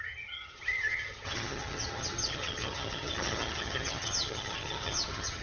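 Small cage birds chirping and calling in an aviary: short chirps at first, then repeated short high falling notes. From about a second in they sit over a steady hiss and a low hum.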